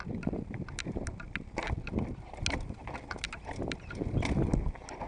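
Mountain bike clattering down a rocky trail: many quick, irregular clicks and knocks from the chain, frame and tyres striking stones, over a steady low rumble.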